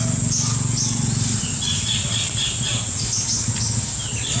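Outdoor ambience of scattered high, short chirps from small birds or insects, a few a second at uneven spacing, over a low steady hum.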